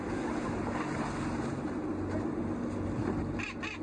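Boat engine running steadily under the rush of sea water and wind, with a few short sharp noises near the end.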